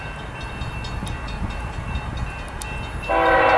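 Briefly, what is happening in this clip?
Diesel locomotive air horn of an approaching Union Pacific freight train sounding seven blasts, mostly long with two short, each a chord of several notes: the crossing warning as the train nears grade crossings. A steady low rumble from the train runs underneath.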